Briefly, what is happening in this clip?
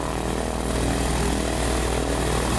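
Airbus A319 airliner's jet engines during landing.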